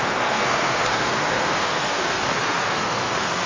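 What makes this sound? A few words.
creek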